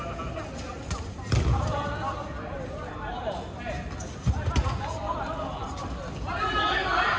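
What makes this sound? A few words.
dodgeball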